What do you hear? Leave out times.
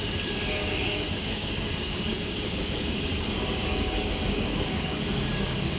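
Norfolk Southern manifest freight train's cars rolling past steadily: continuous wheel-on-rail noise from a long string of tank cars and covered hoppers.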